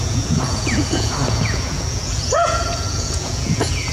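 Forest ambience: a steady high insect drone with a few short falling chirps. About two seconds in, one short animal call rises and then holds its pitch, louder than everything else.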